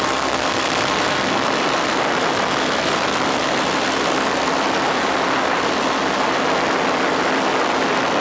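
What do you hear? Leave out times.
Powered paraglider trike's engine and propeller running steadily in cruising flight, heard from on board, with rushing airflow over the microphone.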